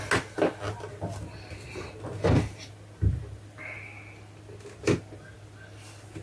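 Hard plastic clicks and knocks from handling an Iokuki HJ808 RC boat's hull and working its hatch locks, about half a dozen separate strokes with one louder knock about two and a half seconds in.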